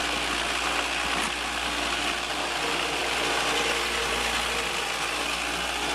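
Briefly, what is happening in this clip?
Homemade gold-prospecting shaker box running steadily: the deck rattling as rocks and gravel shake on its screen, with water from the PVC spray bar washing over it and a low hum underneath.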